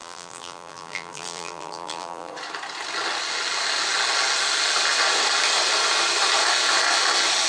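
Small kit-built DC electric motor and propeller of a toy boat, held out of the water, start a steady whirring hiss about two seconds in. Before that, faint drips and small splashes as the boat is lifted from the bath.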